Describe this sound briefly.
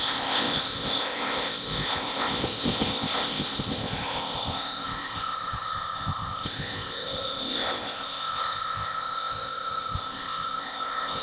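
Radio-controlled Trex 700 helicopter flying 3D aerobatics, its rotor whine rising and falling in pitch over and over as it manoeuvres.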